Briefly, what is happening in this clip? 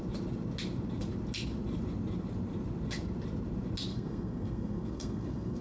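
Steady low hum of a ceiling fan running in a small room, with about six short, sharp clicks at irregular intervals.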